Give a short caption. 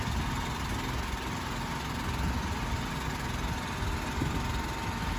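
Boat engine running steadily under way, a low rumble with a steady whine above it, over the hiss of rain falling on the river.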